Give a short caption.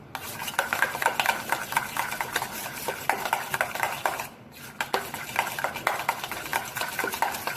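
A spoon beating malai (milk cream) fast and without stopping in a stainless steel bowl: a quick, continuous rattle of metal scraping and clicking against the bowl's sides, churning the cream into butter.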